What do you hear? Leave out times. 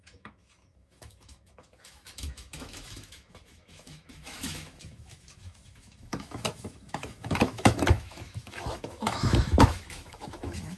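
The small hooves of a lamb and a goat kid tapping and scuffling on a wooden floor as the animals jostle, with dogs pushing in close.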